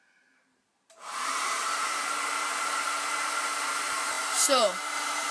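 Hand-held hair dryer switched on about a second in, then running steadily: a constant motor whine over the rush of blown air. Near the end a brief falling voice-like sound rises above it.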